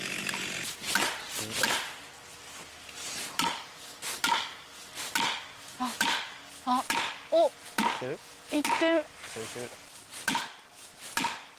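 Felling wedges being driven into the cut of a standing tree with a hammer: about a dozen sharp, ringing strikes, roughly one a second. A chainsaw dies away at the very start.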